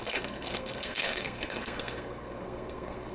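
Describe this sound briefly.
A foil trading-card pack wrapper being torn open by hand and crinkling, in a few sharp rips.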